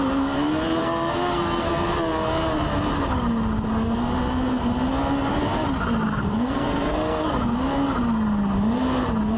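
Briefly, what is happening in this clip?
The turbocharged Apex engine of a Polaris RZR 900 side-by-side, driven hard.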